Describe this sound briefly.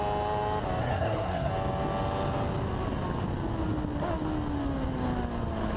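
Formula Predators PC015 single-seater race car's engine, heard onboard at speed.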